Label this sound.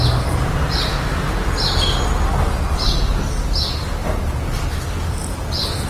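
bird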